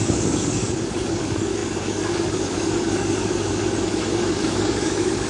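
Wheat thresher running steadily under its engine, a continuous mechanical drone. A higher hiss over the drone drops away about a second in.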